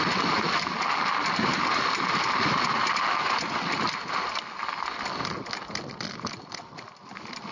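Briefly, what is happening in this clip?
A small open vehicle rolling along a rough path, its frame and front rack rattling with irregular knocks over the tyre noise.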